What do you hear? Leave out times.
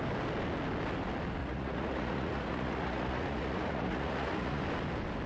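Steady, loud rush of freefall wind blasting over the camera's microphone during a high-altitude skydive.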